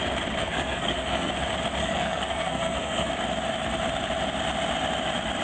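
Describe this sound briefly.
Yanmar four-cylinder diesel engine of a Takeuchi TL150 tracked skid steer running steadily.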